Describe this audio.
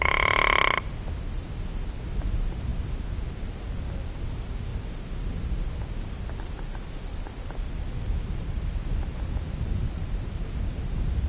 Pic-de-bure-lagopedes
Pic-de bure, France, high moutain, 2700m, birds, ptarmigan shouting, silence